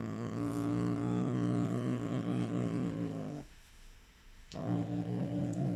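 A cat making a long, low, steady rumble that breaks off for about a second and then starts again.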